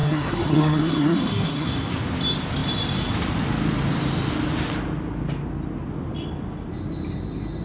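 Steady, loud background hiss and rumble at a street dosa stall, traffic-like, with faint murmuring underneath; the high hiss drops away suddenly about four and a half seconds in.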